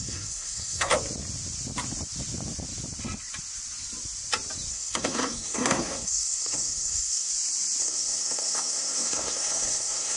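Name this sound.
concrete blocks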